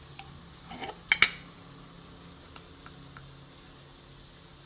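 A few light clicks and clinks of kitchenware, the two sharpest about one and a half seconds in, with fainter ticks around three seconds, over a faint steady hum.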